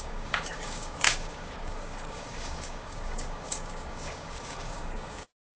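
Trading cards being handled and flipped through by hand: soft rustling with a few sharp clicks, the loudest a little under one and a half seconds in. The sound cuts out for a moment near the end.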